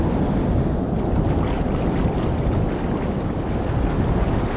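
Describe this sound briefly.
Ocean surf on a beach.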